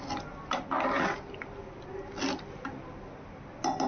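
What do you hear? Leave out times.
A spoon stirring rice and water in an aluminium pressure cooker, in short bouts of scraping and clinking against the pot with some sloshing.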